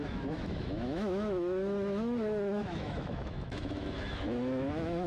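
KTM 85 two-stroke motocross bike engine revving hard, its pitch winding up and dropping with throttle and gear changes. It falls off for about a second and a half past the middle, then winds up again near the end.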